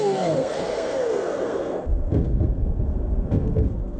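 Electric chainsaw whining as it cuts into a log, its pitch dropping again and again as the chain bites the wood. About two seconds in the saw stops suddenly, leaving a low rumble and a few sharp knocks and clatters.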